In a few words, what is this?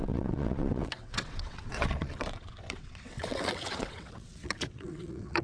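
outboard motor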